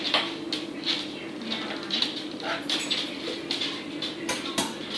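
Irregular light clicks and taps, a few a second, over a steady low hum.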